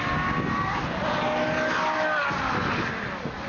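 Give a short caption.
Several sports car engines revving hard as cars accelerate past one after another.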